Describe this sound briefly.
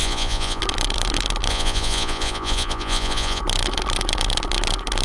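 Loud, steady rumble of a ride up a gravel track as picked up by a handlebar-mounted camera: vibration and wind noise with a constant low hum and a couple of steady tones, unchanging throughout.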